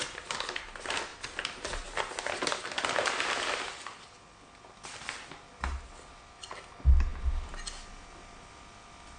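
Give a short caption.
Plastic and paper packaging being unwrapped by hand, crinkling and rustling in repeated bursts.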